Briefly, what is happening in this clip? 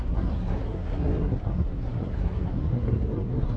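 Wind rushing and buffeting over the microphone from a moving vehicle, over the low rumble of the vehicle driving on a dirt road. Steady throughout.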